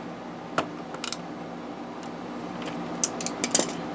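A few sharp metallic clicks and taps from a socket wrench and small loose parts as the steering damper mount bolts are worked loose, over a steady hum.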